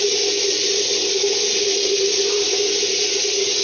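Bathroom sink tap running steadily: an even hiss of water with a constant low hum beneath it.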